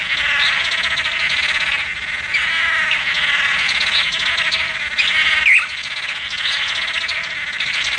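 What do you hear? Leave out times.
Chorus of male blue manakins calling during their lek display, many overlapping, repeated calls.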